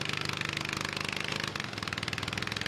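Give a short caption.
Small garden tractor engine running steadily while hitched to a pulling sled.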